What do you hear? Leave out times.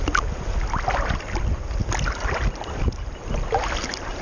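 Wind rumbling steadily on the microphone, over water splashing against a sea kayak's hull as it is paddled.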